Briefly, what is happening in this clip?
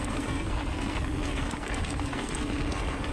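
Mountain e-bike riding along a dirt singletrack: steady wind and trail rumble, with frequent rattles and knocks from the bike over rough ground and a constant low hum underneath.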